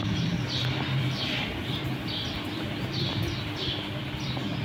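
A small bird chirping over and over, short high chirps falling in pitch about twice a second, over a low steady hum.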